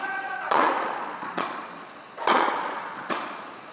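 Tennis rally on an indoor hard court: racket strikes and ball bounces, each a sharp pop with an echoing tail in the hall. Loud strikes come about two seconds apart, with a softer impact between each pair.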